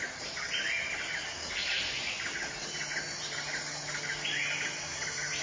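Birdsong: a short chirping phrase repeated about once a second, with a quick run of notes followed by a higher note, over a steady high hiss.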